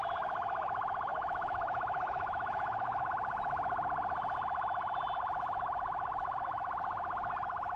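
A siren sounding a loud, steady, rapidly pulsing tone that holds one pitch without rising or falling.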